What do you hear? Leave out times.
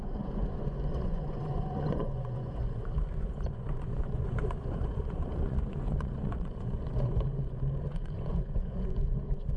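Steady wind buffeting and tyre-on-pavement rumble picked up by a bicycle-mounted front camera while riding, with many small clicks and rattles over the top.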